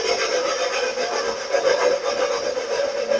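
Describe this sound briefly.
Swiss-built 0-4-2 rack tank steam locomotive working uphill on the rack: continuous working noise from its steam and rack gear, with a steady tone underneath.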